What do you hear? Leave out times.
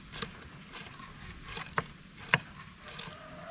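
Kitchen knives chopping vegetables on thick wooden chopping blocks.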